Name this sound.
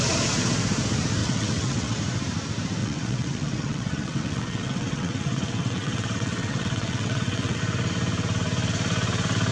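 engine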